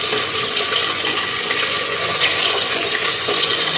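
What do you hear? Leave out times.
Sliced onions frying in hot mustard oil in an aluminium pressure cooker as they are tipped in: a steady sizzling hiss.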